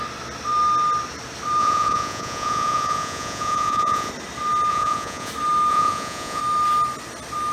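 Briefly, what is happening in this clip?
Grove SM2632BE electric scissor lift.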